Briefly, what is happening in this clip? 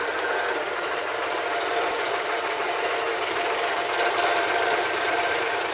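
River ferry's engine running steadily and loudly.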